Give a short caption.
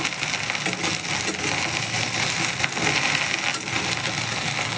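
Sliced okra sizzling as it shallow-fries in hot oil in a pan.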